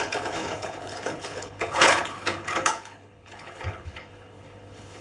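Old plastic electrical wall box being wrenched out of its recess in the wall, crackling and scraping with rapid clicks for about three seconds, loudest around two seconds in, then a couple of soft knocks.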